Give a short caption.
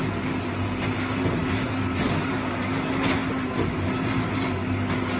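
Railway track tamper running steadily on the line, with a continuous machine drone and repeated metallic clanks.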